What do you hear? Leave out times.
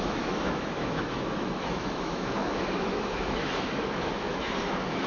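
Driverless electric Mail Rail trains on the Post Office Railway's 2-foot-gauge track running past the platform, with a steady rumble and clatter of wheels on rail.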